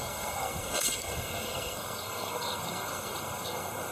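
A golf iron striking the ball on a full swing: one sharp crack about a second in.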